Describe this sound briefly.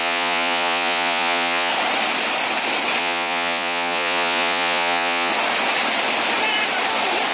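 Heavy rain pouring down onto a flooded, waterlogged yard and splashing into the standing water: a loud, steady hiss of downpour that does not let up.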